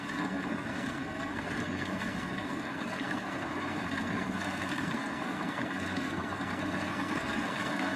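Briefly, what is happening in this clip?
Kubota DC70 Plus combine harvester's diesel engine running steadily as the machine cuts rice.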